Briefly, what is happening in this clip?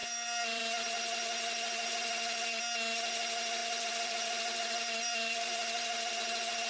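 Hydraulic forging press running: a steady machine hum with a faint whine over it, while the hot steel is squeezed between its fullering dies.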